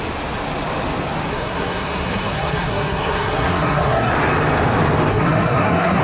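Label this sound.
jet airliner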